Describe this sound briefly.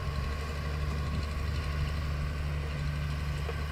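Wheel loader's diesel engine running steadily.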